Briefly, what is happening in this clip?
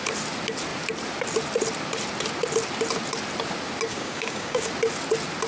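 A wooden spoon knocks and scrapes rice out of a stainless steel bowl over a pot of boiling water.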